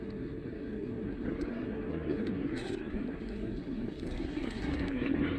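Underwater ambience: a steady, low rushing rumble of water, swelling slightly near the end.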